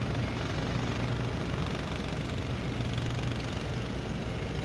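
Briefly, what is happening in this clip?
A general cargo ship's diesel engine running steadily, a low, even hum.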